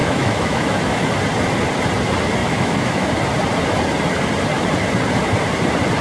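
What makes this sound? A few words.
water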